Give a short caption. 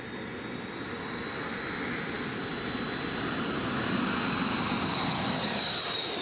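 An aircraft passing overhead.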